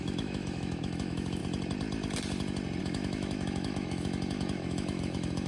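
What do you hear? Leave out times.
Two-stroke chainsaw running steadily while bucking felled logs into lengths.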